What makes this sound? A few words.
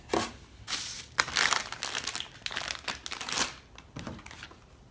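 plastic bag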